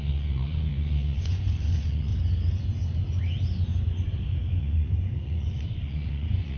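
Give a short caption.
Outdoor background with a steady low rumble, a few short bird chirps, and light rustling of pine needles and plastic wrapping as a puppy digs in a bale of pine straw.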